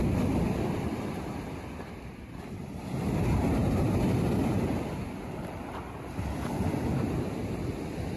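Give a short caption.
Surf breaking on a shingle or sand beach.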